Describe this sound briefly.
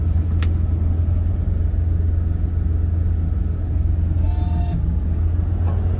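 Ford plow truck's engine idling steadily with a low, even hum, broken by a few short clicks and brief squeaks from the cab.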